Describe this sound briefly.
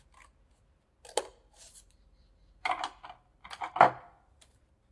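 Scissors cutting through folded canson drawing paper along the fold in a series of short, crisp snips that grow louder.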